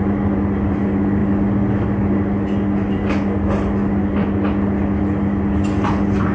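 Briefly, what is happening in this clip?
A steady mechanical hum over a low rumble.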